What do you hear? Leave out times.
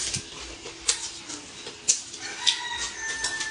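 Crisp, irregular crunching as raw water lily stems are bitten and chewed close to the microphone.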